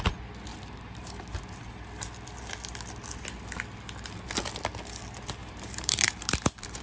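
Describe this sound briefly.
Cellophane shrink wrap being torn and peeled off a plastic DVD case, crinkling in two long stretches.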